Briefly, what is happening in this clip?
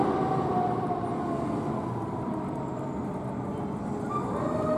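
Fire department emergency vehicle sirens as the rigs respond from the station.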